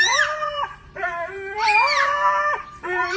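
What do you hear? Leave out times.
Siberian husky howling: three long howls in a row that rise and fall in pitch and waver.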